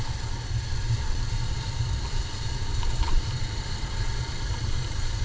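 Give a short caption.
Motorcycle engine running steadily at low road speed, under a heavy low rumble of wind buffeting the microphone.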